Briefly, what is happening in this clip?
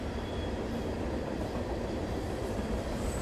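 CSX freight train's cars rolling past: a steady loud rumble and clatter of steel wheels over the rail joints, with a faint high wheel squeal now and then.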